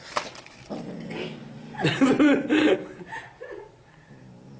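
A kitten growling and yowling through a mouthful of paper banknotes, loudest for about a second in the middle. It is a possessive warning: the kitten is guarding the money and will not give it up.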